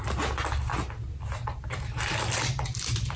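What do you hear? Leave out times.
Small belongings being handled and sorted by hand: irregular rustling and crinkling with light clicks and taps.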